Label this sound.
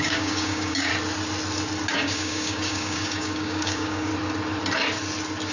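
stirring pan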